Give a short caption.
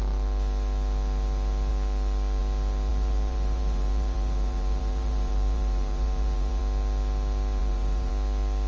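Steady electrical mains hum: a constant low drone with a stack of even overtones.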